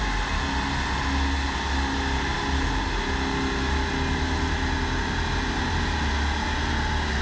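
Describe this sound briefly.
Car engine idling steadily on a chassis dynamometer between runs, with no revving, under the steady rush of the dyno's large cooling fan.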